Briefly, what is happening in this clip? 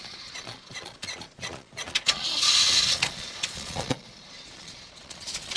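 Clicks, knocks and two short hissing bursts inside an old car's cabin as its driver works the controls to get the cold engine going. No steady running engine is heard.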